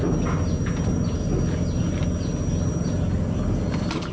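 Scattered knocks and flapping of a freshly landed wild Nile tilapia being handled and unhooked at the raft's wooden edge, over a steady low rumble, with one sharp click about four seconds in.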